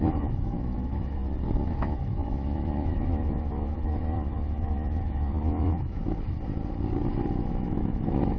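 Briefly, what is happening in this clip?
Dirt bike engine heard from on the bike, running at low speed with the throttle opening and closing in short surges over a rutted, muddy trail.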